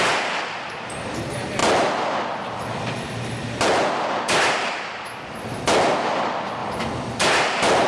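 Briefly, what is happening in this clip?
A CZ Scorpion EVO 3 S1 9mm pistol fired semi-automatically in an indoor range.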